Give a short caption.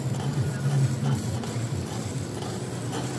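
Electric arc welding crackling and sizzling steadily over a low steady hum, as a crack in an excavator swing-circle grease box is welded up.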